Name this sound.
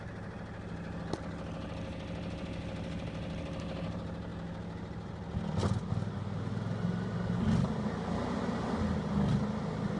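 lawn tractor engine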